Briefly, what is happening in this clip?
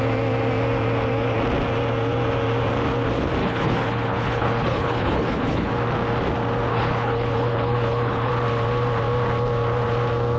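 A 30 hp two-cylinder outboard engine on a tunnel-hull racing powerboat running flat out, heard from on board.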